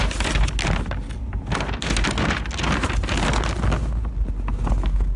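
A sheet of lined notebook paper rustling and crinkling as it is handled and slid across a blanket, in irregular bursts that are busiest in the middle.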